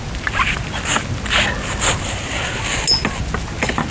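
Handling noise of fishing rods, reels and a cord being fastened to a rod wagon: scattered light clicks and rustles, with one sharp metallic clink about three seconds in.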